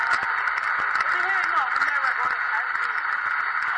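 Studio audience applauding: dense, steady clapping throughout, with a few voices calling out in the crowd.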